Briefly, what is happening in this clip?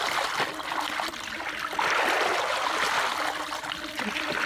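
Shallow muddy water in a drained rice field sloshing and trickling as hands and booted feet work through the mud, coming and going in uneven bursts. A steady faint hum lies underneath.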